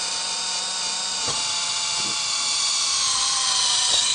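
Cordless drill running steadily as it bores a pilot hole down through asphalt shingles and roof decking in search of a rafter, the motor's whine dipping briefly in pitch twice as the bit loads up.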